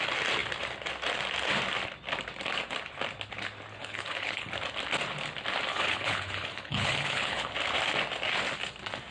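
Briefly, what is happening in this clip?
Grey plastic courier mailer bag being handled and torn open by hand: steady crinkling and rustling of the plastic with many sharp crackles.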